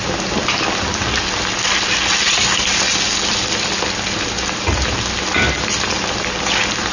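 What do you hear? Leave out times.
Cornflour-coated chicken pieces sizzling steadily in hot oil in a frying pan. A few short knocks of a spatula against the pan stand out.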